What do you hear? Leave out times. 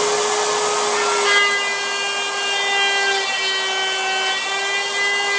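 Table-mounted router spinning up and flush-trimming PVC with a spiral bit whose bearing rides an MDF template: a steady high motor whine over rough cutting noise, its pitch wavering slightly as the bit takes load.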